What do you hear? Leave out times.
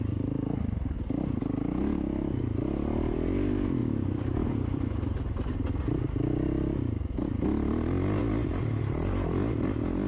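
Yamaha YZ450FX dirt bike's 450 cc four-stroke single-cylinder engine under way on a rough trail, its revs rising and falling continually as the throttle is worked.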